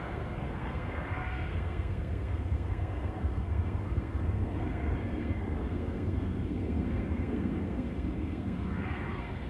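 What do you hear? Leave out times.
Boeing C-17A Globemaster III's four Pratt & Whitney F117-PW-100 turbofans at climb-out power just after takeoff.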